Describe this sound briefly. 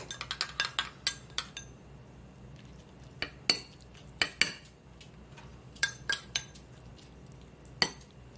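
Metal spoon clinking against a small glass bowl.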